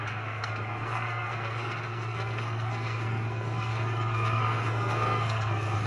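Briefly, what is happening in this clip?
A 760 mm narrow-gauge passenger train passes.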